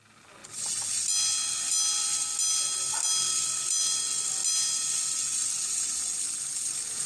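Quarter-repeating verge pocket watch striking the time on its bells: six evenly spaced, ringing chimes about two-thirds of a second apart, over a steady high hiss.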